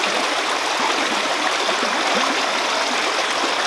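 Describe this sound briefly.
Running water of a forest stream, a steady rushing and trickling with no break.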